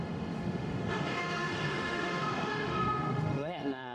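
A vehicle horn sounds one steady, held note for about two and a half seconds, starting about a second in.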